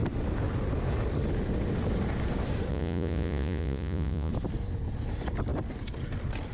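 Wind buffeting the microphone of a mountain bike rider at speed, a steady low rumble with trail and tyre noise under it, and a few faint clicks in the second half.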